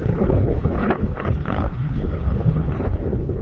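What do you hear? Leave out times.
Wind buffeting the microphone over side-by-side and ATV engines running as they race up a sand hill.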